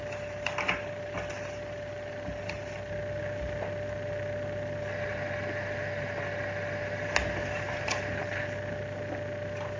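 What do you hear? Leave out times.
Plastic Lego bricks being handled and pressed together: faint, scattered small clicks and taps over a steady hum.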